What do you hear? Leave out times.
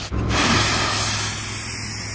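Pressure-washing wand spraying water onto concrete, a steady high hiss as painted parking lines are cleaned before restriping. The sound changes abruptly a few times where the shots change.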